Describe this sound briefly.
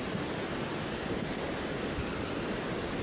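Steady rushing of a mountain stream.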